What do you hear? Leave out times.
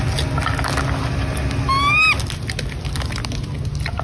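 Baby monkeys calling.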